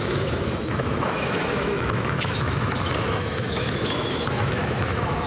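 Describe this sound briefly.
Several basketballs bouncing on a hardwood gym floor in a busy, overlapping clatter, echoing around a large gym.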